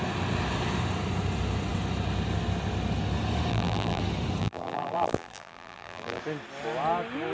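A car engine running steadily, cut off abruptly a little under four and a half seconds in; then spectators shouting "go, go".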